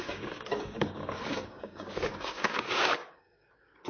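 Cardboard box being opened and a metal-cased amplifier pulled out of it: rustling and scraping of the cardboard flaps and packing with many small clicks, building to a loud scrape near three seconds. After a short pause there is a single sharp knock.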